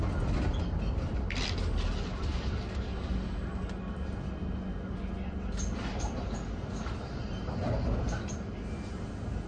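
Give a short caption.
Interior noise on the upper deck of a Scania OmniCity double-decker bus (Scania N230UD chassis): its diesel engine and drivetrain running with a steady low rumble as the bus slows almost to a stop.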